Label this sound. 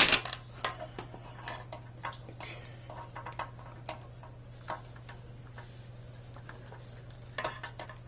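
sheet metal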